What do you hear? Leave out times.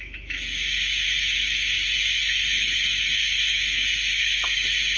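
DCC sound decoder of a Dapol OO-gauge A1X Terrier model tank engine standing still, playing steam sounds.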